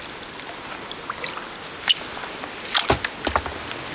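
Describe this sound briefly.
Canoe paddling on calm water: the paddle dipping and dripping, with a scatter of sharp knocks and clicks, probably the paddle striking the hull, over a faint steady hiss.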